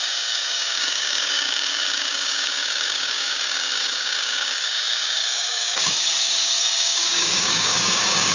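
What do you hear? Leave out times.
Cordless angle grinder converted into a small chainsaw, its chain running and cutting through branches and wood; the motor's whine rises and falls as the chain bites.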